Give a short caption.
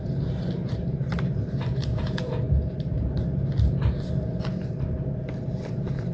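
A sheet of paper being folded and creased by hand against a tabletop: soft crinkling and rustling with scattered light taps, over a steady low room hum.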